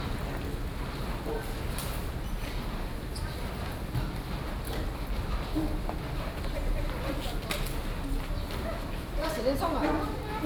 Shulin Station, New Taipei City - Escalators
Old escalator noise, Sony PCM D50 + Soundman OKM II